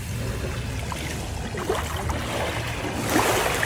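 Seaside ambience: a steady low wind rumble on the microphone with a faint wash of surf that swells a little near the end.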